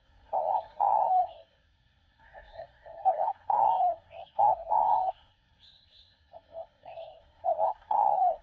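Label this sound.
dove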